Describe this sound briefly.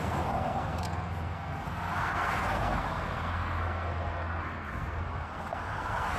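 Road traffic.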